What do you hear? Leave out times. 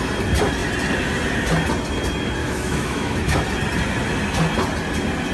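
PE liner inserting-cutting-sewing machine for PP woven sacks running in production.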